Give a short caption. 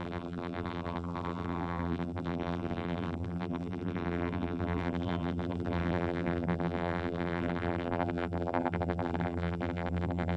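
Jet engine noise of a Boeing 787-9 Dreamliner on landing approach.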